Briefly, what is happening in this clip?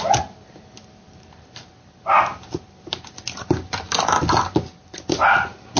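Thick cake batter slime being squeezed, pulled out of its tub and pressed by hand on a plastic surface, giving a string of small sticky clicks and pops with a few short squelches.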